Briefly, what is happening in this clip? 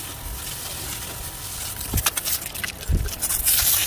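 A jet of water spraying onto a bonsai trunk wrapped in aerial roots.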